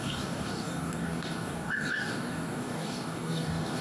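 Small birds chirping, many short high calls throughout, with two louder, lower notes about halfway through and a sharp click just before them. A steady low hum runs underneath.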